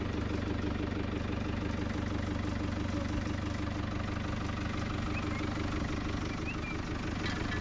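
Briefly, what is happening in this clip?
New Holland TL90 tractor's diesel engine running steadily as the tractor drives.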